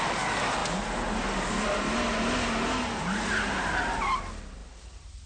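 A car's engine revving with its tyres skidding and squealing as it slides across loose dirt. The sound drops off sharply about four seconds in.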